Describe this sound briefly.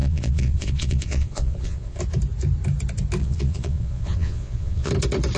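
Long fingernails tapping and scratching quickly on the textured plastic airbag cover of a Ford Mustang's steering wheel.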